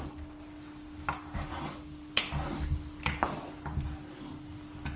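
Wooden spoon stirring thick lentil stew in an enamelled pot, with a few sharp knocks of the spoon against the pot and soft scraping between them, over a faint steady hum.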